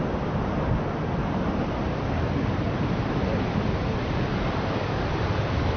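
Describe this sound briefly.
Steady rushing of a creek cascading over boulders, an even, unbroken wash of water noise.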